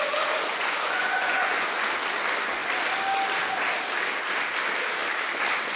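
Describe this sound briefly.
Audience applause after a moment of silence.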